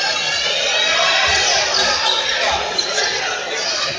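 Indoor football being played on a sports-hall floor: knocks of the ball and squeaks of shoes against the murmur of spectators' voices in the hall.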